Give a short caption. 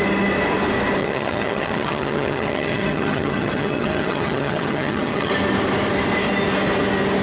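Cars of a long intermodal freight train rolling steadily past: steel wheels on rail, with a steady squeal from the wheels and a few short clicks.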